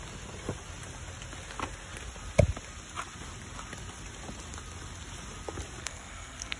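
Steady patter of rain, with a few light knocks and one heavier low thump about two and a half seconds in as rubber boots are pulled off and dropped on wet asphalt.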